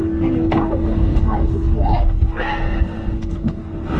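A steady hum and a low wind rumble aboard a boat, with a few light clicks and knocks and brief voice sounds.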